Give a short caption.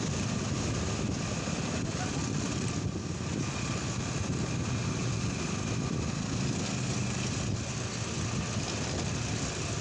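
Steady street traffic heard from a moving vehicle: motorcycle engines running, with a continuous low road rumble.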